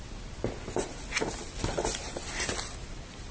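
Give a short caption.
Paper pages of a printed instruction booklet being turned and handled with gloved fingers.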